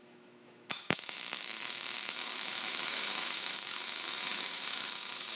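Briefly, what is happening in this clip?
MIG welding arc on steel pipe, a steady crackling sizzle.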